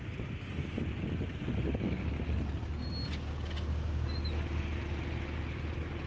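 Motorbike engines running and pulling away at close range, with a steady low engine drone that grows stronger about two seconds in.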